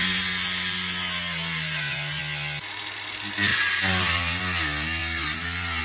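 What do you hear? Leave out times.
Ryobi 18V cordless angle grinder with a thin cut-off wheel starting up suddenly and cutting into a steel garage door panel. Its motor pitch sags and wavers as it takes load.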